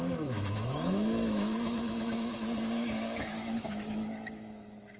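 Honda del Sol's engine revving hard, dipping for a moment and then held at steady high revs while its tyres spin and squeal in a burnout. The sound falls away near the end.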